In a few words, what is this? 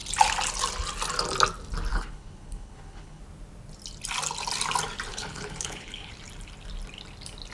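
water pouring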